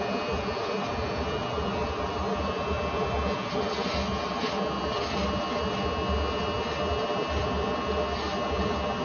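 Corded electric hair clippers running with a steady buzz while being drawn through hair on a head.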